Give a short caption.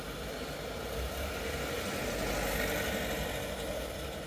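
Passing road traffic: three-wheeler auto-rickshaws, a car and a truck driving by, engine noise swelling as each comes close.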